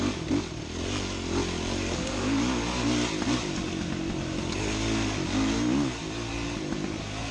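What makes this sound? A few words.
dirt bike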